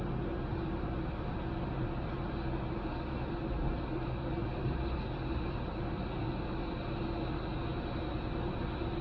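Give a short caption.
Honda Civic driving steadily: a continuous, even rumble of engine and tyre-on-road noise, strongest in the low end.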